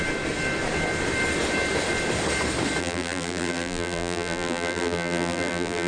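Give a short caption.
Freight train cars rolling through a grade crossing, wheels rumbling and clacking on the rails.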